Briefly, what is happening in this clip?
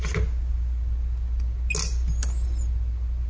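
PCB spot welder running off a lead-acid car battery, firing welds through nickel strip.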